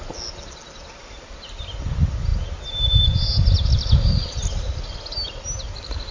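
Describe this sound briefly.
Wind gusting against the microphone, with a small songbird singing short, high twittering trills in the background during the calmer middle stretch.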